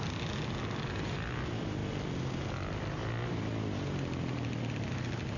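A pack of dirt bike engines running together in a dense, steady mix, some pitches gliding up and down a little as riders change throttle.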